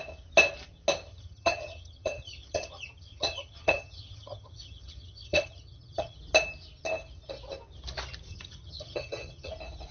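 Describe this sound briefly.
Chickens clucking.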